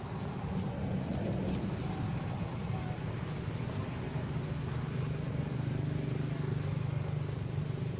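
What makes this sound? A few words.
traffic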